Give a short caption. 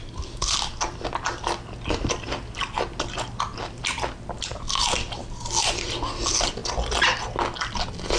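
Close-miked biting and chewing of raw green mango, with many sharp, crisp crunches at an irregular pace.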